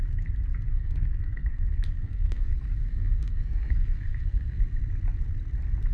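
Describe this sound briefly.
Glacier ice heard in a glacioacoustic recording: a steady deep rumble under scattered crackles and pops, with a faint steady high tone.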